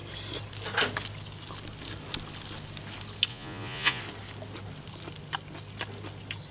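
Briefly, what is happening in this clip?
Freshwater eel grilling over charcoal: scattered sharp crackles and clicks as metal tongs work the pieces on the wire grate, over a low steady hum.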